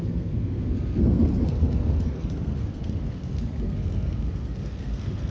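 Steady rain falling during a thunderstorm, with a low rumble of thunder that swells about a second in and slowly fades.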